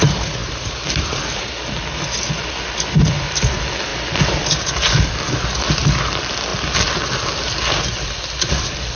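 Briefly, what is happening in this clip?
Raw rice with sliced sausage and chopped bell peppers, onion and celery sizzling in a stainless steel pot, stirred constantly with a wooden spoon that scrapes and clicks against the pot. The rice is being cooked dry before broth goes in and is kept moving so it does not burn.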